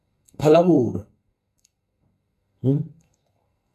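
A man's short vocal sounds with no clear words, a longer one about half a second in and a brief one near the end, with silence between. A sharp click at the very end as an aluminium drink can is set down on the table.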